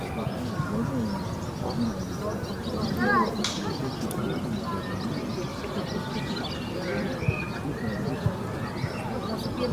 Strzeszyn, Poznan outskirts, lake pier - sunday sunbathers
a bunch of people relaxing on the pier. bikes ticking. train passing in the distance - its vast swoosh is very characteristic for that place. swallows chasing each other under the pier.
województwo wielkopolskie, Polska, European Union, 4 May 2013, 12:45